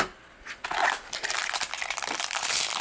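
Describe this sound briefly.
Foil wrapper of a Bowman baseball card pack being torn open and crinkled: a couple of light taps.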